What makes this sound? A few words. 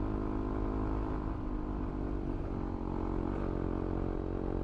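motorcycle engine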